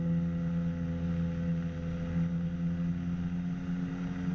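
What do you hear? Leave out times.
Engine and pusher propeller of a flying-boat microlight trike droning steadily in flight.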